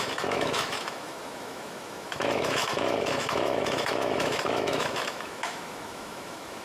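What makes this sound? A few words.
chainsaw pull-start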